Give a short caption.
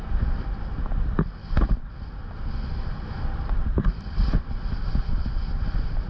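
Mountain bike riding a dirt trail: wind buffeting the microphone over a steady rumble of tyres on dirt, with sharp knocks from the bike now and then as it hits bumps.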